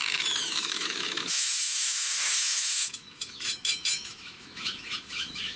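Electric drill winding down with a falling whine as it comes off the bit in a steel bicycle sprocket. Then a loud, even hiss lasts about a second and a half and cuts off sharply. Light metallic clicks and taps follow as the pulley and its bolts are handled.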